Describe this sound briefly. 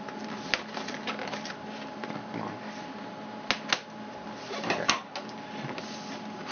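Cardboard graphics-card box being opened and handled: scattered taps, scrapes and rustles of the flaps and inner box, with a few sharper clicks. A steady faint hum lies underneath.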